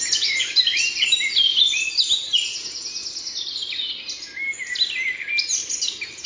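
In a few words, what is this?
songbirds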